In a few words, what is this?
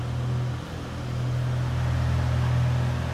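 drone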